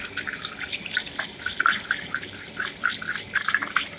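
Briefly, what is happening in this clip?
Water running from a Hyco push-button tap into a small ceramic sink and splashing over hands being washed.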